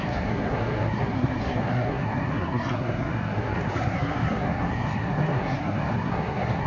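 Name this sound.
bird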